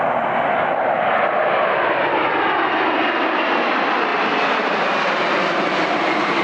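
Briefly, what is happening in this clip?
Boeing 747-400's four turbofan engines at takeoff power as the jet climbs out and passes overhead.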